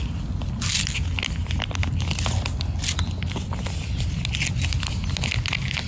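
A cat chewing cat food: a run of irregular, crisp clicks and crunches.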